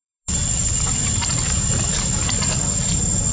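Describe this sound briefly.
Steady high-pitched insect drone over a low rumble, with scattered light clicks and rustles.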